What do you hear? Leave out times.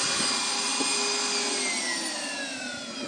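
Shop dust extractor's motor running with a steady whine while all the blast gates are closed, so it pulls against a sealed system with no airflow.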